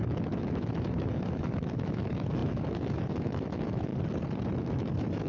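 Heavy, steady wind rush buffeting the microphone on a motorcycle riding at road speed, with the bike's engine and road noise blended in underneath as a low drone.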